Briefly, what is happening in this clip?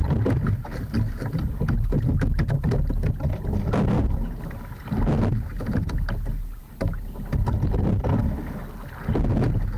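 Edon TS515 single scull being rowed.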